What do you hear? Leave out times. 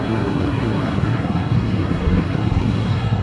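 Busy street traffic: motorbike and car engines running past.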